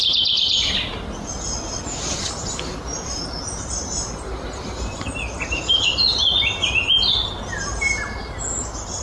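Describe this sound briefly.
Birds singing outdoors over a steady background hum.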